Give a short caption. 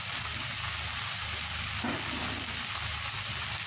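Salted egg yolk sauce sizzling in a wok.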